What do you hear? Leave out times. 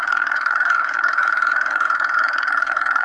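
Steady mechanical whir of a running motor: a constant high-pitched hum that never changes in level or pitch.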